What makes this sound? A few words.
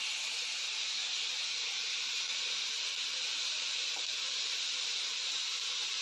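hiss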